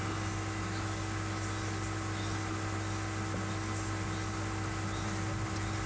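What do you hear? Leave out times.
Steady low room hum with a few faint constant tones above it, like a fan or electrical equipment running.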